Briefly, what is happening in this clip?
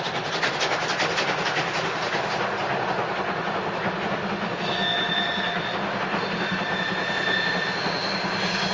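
Steam-hauled special train of DB class 01.10 locomotive 01 1104 rolling past.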